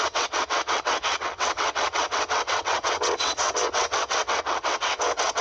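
Spirit box (a radio that sweeps through stations) scanning, giving loud static chopped into rapid even bursts about seven a second, with brief snatches of radio sound in between.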